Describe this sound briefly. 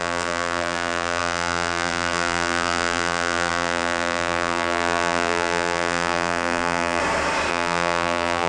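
1980 Myford MG12-HA cylindrical grinder running with its hydraulics on: the grinding wheel motor and hydraulic pump give a loud, steady whir.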